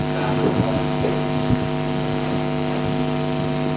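Steady electrical mains hum and buzz in the sound system, several tones held level, with hiss above and a few faint ticks.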